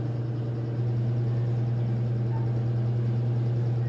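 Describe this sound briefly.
A steady, low mechanical hum, like a motor running without a break.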